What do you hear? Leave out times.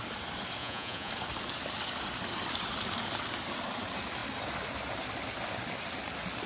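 Water pouring from carved stone fountain spouts into a pond.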